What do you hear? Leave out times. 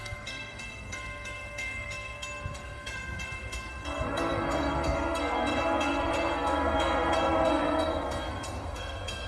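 An approaching VIA Rail passenger train's horn sounding over a steadily ringing level-crossing bell.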